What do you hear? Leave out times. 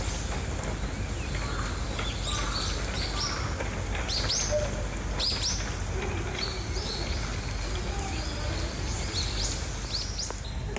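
Outdoor ambience.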